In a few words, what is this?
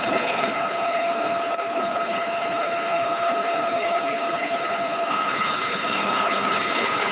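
machine gun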